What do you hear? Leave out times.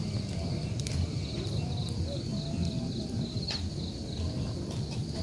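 Crickets trilling steadily in a high, pulsing chorus over the low rush of a wood campfire, with a couple of sharp pops from the burning wood.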